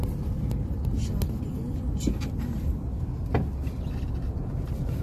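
Steady low rumble of a moving car's engine and tyres heard from inside the cabin, with a few light clicks and rattles over it, the clearest about three seconds in.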